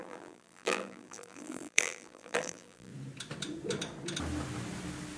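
Light clicks and knocks of hands handling the metal gantry and fittings of a laser engraver, the sharpest click about one and a half seconds in. A low steady hum sets in near the end.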